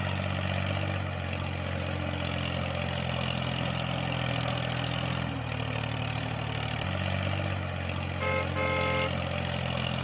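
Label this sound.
tractor engine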